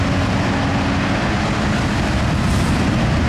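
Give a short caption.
Engine-driven balloon inflator fans running steadily, cold-inflating hot-air balloon envelopes.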